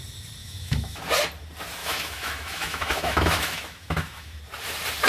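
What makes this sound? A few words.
fabric rustling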